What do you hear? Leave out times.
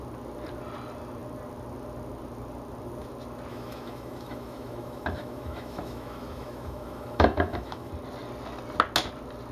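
A stirring utensil knocking against plastic jugs of soap batter: a few separate knocks.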